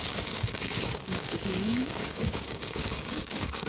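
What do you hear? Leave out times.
Clear plastic bags crinkling and rustling continuously as they are handled and pushed into a fabric storage bag.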